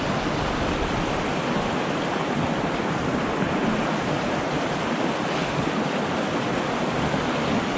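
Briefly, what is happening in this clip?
Mountain river water flowing over rocks into a pool: a steady rush of water.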